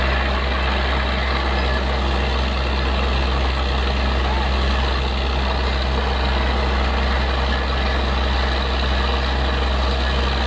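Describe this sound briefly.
Truck-mounted borewell drilling rig running steadily, its heavy engine giving a deep, even drone, with the rush and splash of muddy water being blown out of the borehole.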